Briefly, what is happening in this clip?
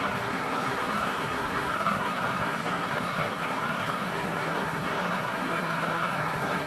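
A log barge's engine running steadily as the barge backs away from shore.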